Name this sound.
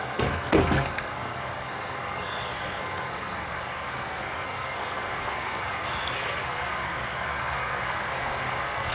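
water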